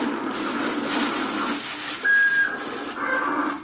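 A short, high, steady whistle-like tone a little past halfway, followed by a fainter one soon after, over a low background murmur.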